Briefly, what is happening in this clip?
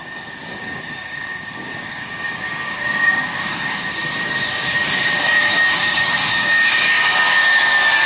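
Boeing 757 jet airliner taking off.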